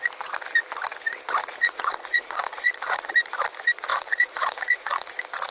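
High-lift jack being pumped to raise a heavy soil-filled tyre: a run of short clicks from the ratchet climbing the perforated steel bar, with a brief squeak about twice a second.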